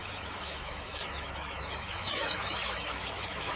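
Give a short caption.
A flowing stream: a steady wash of running water, with a few faint short clicks.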